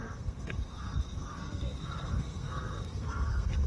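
A crow cawing over and over, a run of short caws about two a second starting about a second in. Under it are close, irregular smacking and chewing sounds of a cat eating wet food.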